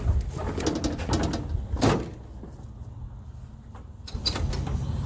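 Creaking and rustling of a person settling onto a garden tractor's seat, with one sharp click about two seconds in and more small clicks near the end; the engine is not running.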